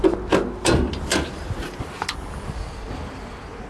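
A handful of sharp knocks and clicks over the first two and a half seconds, the loudest about a second in, over a low rumble at the start.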